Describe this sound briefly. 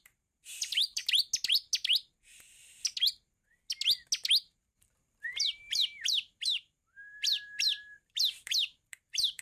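Bar-winged prinia (ciblek) singing.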